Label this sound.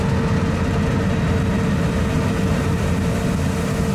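combine harvester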